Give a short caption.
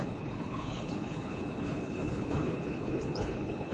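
NYC subway 4 train running through a tunnel: a continuous rumble of wheels on rail with scattered clicks over the track.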